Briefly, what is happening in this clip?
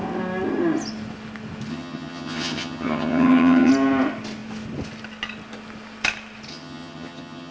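Cattle mooing.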